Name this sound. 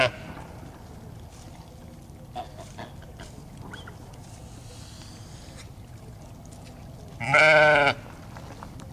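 sheep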